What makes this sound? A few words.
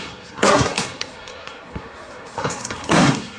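rifle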